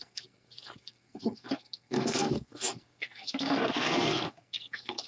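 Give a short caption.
A flocked artificial evergreen wreath laden with ribbon, picks and ornaments being handled and turned around on a cutting mat. Short rustles and clicks come first.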